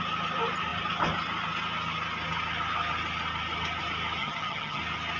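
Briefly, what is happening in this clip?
A vehicle engine, likely the delivery truck, idling steadily with a low, even hum.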